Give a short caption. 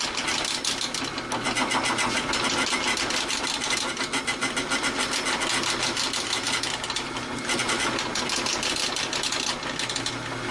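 Drill press motor running steadily while its bit drills down into a block, throwing off long curls of swarf.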